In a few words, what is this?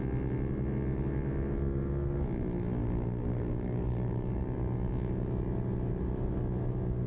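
motorcycle engine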